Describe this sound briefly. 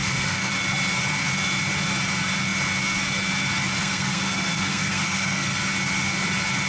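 Gordon Major cylinder vacuum cleaner running steadily while carpet is vacuumed: an even motor whine with several held tones over a low hum.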